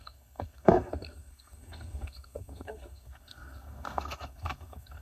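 Small clicks and rustles of eating and of handling a crinkly paper takeout bag, with one loud, short sound about a second in that drops in pitch.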